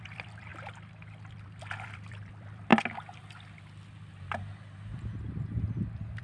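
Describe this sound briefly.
Hands groping and sloshing in shallow muddy water, with a few sharper splashes, over a steady low engine hum.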